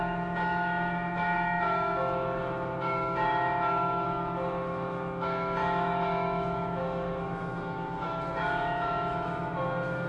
Vaise, Lyon, France - Cloches de l'église de l'Annonciation
Volées de cloches, place de Paris, dimanche à 11 heures, enregistrées de ma fenêtre